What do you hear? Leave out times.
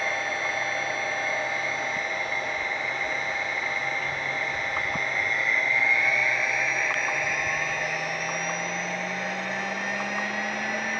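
2.2 kW water-cooled CNC spindle motor run from a Huanyang VFD.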